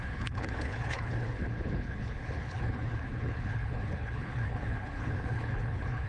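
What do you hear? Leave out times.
Steady wind rushing over the microphone of a camera moving with a bicycle race, a loud, even low rumble with a hiss above it.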